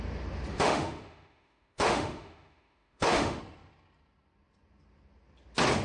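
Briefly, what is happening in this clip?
Four 12-gauge slug shots from a bullpup shotgun, echoing in an indoor range.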